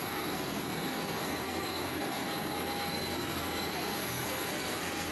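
A Boeing 767-300ER's twin General Electric CF6-80C2 turbofans at taxi idle: a steady rumble with a high whine, holding even throughout.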